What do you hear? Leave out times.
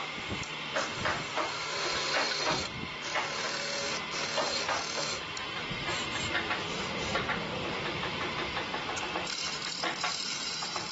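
Wood lathe turning a wooden chair leg, with a hand chisel scraping and chattering against the spinning wood.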